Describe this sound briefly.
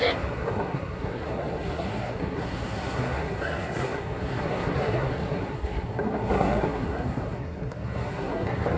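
Norfolk Southern intermodal freight train rolling past: a steady rumble of well cars' wheels on the rails, broken by a few sharp clanks.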